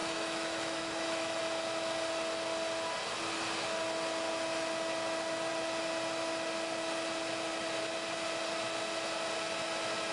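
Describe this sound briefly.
CNC router spindle cutting HDPE plastic with its dust-extraction vacuum running.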